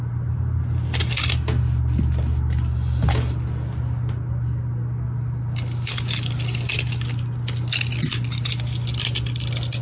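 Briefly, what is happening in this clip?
Small plastic and metal Beyblade parts clicking and clinking as tops and launchers are handled.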